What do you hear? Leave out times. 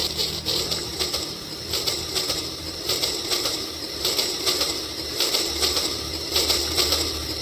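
Battery-powered Rail King toy train running on plastic track, with a rapid, steady clicking rattle from its motor and wheels.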